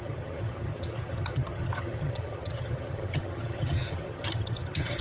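Computer keyboard keys and a mouse clicking irregularly, with one sharper, louder clack about three and a half seconds in, over a faint steady hum.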